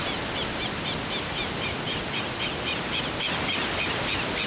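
Repeated short, high chirping calls, about four a second, growing a little louder from about three seconds in, over a steady hiss.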